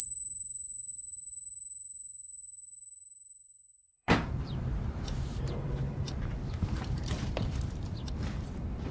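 A single high, steady ringing tone, like ringing in the ears, slowly fading for about five seconds and then cut off sharply. Quiet room sound with a low hum and scattered small clicks and knocks follows.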